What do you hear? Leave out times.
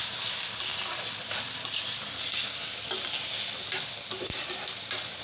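Chopped onion, garlic and capsicum sizzling in ghee in a kadhai while being stirred.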